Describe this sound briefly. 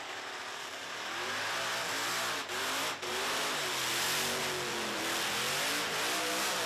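Supercharged 700-plus cubic inch Chevrolet big-block V8 in a Ford F100 held at high revs through a burnout, its note rising and falling over the hiss of the spinning rear tyres.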